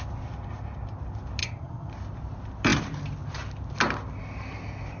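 Sharp plastic clicks and snaps as the SCR heater line #5 connector's clips are squeezed and the connector is pulled off by hand: about four clicks, the loudest two about two and a half and three and a half seconds in, over a steady low hum.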